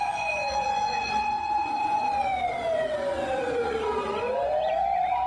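Fire engine sirens: two overlapping siren tones, one held steady while the other slides down in pitch and climbs back up near the end.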